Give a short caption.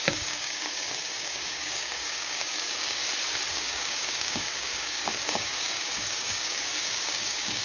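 Chopped vegetables sizzling in oil in a frying pan as they sauté, with sharp taps and knocks of a wooden spatula against the pan as they are stirred, most of them in the first two-thirds.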